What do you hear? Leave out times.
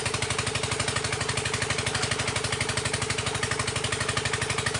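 Engine of a well-drilling rig running steadily under load as the drill bores into hard ground.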